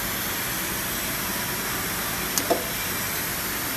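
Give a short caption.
ASPE Rapid Tag LP4 pneumatic rotary label printer running automatically.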